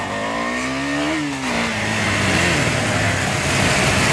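KTM Duke motorcycle's single-cylinder engine accelerating as the bike pulls away: its pitch climbs for about a second, drops back, then the engine runs on steadily.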